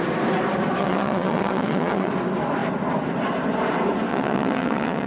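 Formation of military jets passing overhead: a steady rushing roar of jet engines that fades a little near the end as the aircraft fly away.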